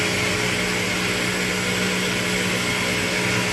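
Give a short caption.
Countertop blender running, blending dates and water into a drink.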